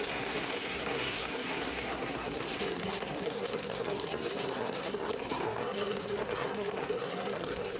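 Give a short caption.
Wind and road noise from a camera on a moving bicycle in traffic, with a steady mid-pitched hum and scattered short knocks and rattles.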